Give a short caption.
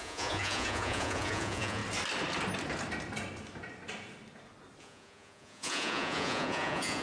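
Automatic sliding doors of an old KMZ passenger lift.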